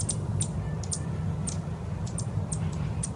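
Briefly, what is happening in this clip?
A hummingbird at the feeder giving short, high chip notes in quick, irregular runs.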